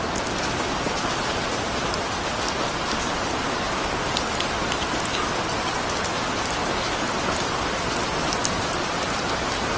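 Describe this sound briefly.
Steady rain: an even hiss of rainfall with scattered individual drops ticking sharply on a surface.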